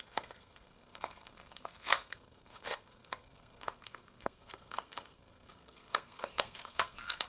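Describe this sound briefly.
Torn cardboard and paper being handled and set down on a table: irregular rustling and crinkling with scattered short taps and clicks.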